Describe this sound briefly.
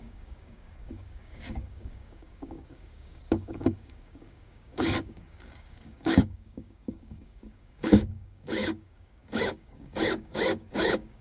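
Cordless drill/driver running in about nine short trigger bursts, driving screws into a wooden console panel.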